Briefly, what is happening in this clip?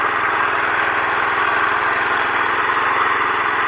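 Engine of an Agros heavy walk-behind tractor running steadily under load as it pulls a mounted plough through hard soil.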